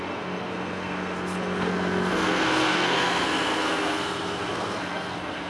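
A car passing by on the road, its engine and tyre noise swelling to its loudest about three seconds in and then fading.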